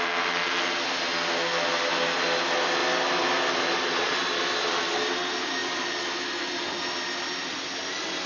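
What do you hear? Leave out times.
Xaircraft 600D quadcopter's motors and propellers buzzing steadily in hover, a many-toned drone whose pitch wavers slightly.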